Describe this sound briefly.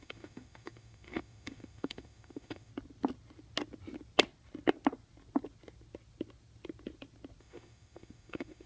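A puppy licking and chewing inside a plastic peanut butter jar: a quick, irregular run of wet smacks and clicks from its tongue and jaws against the jar.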